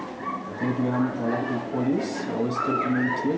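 A man speaking, with short high whines over his voice and a longer rising-then-falling whine near the end.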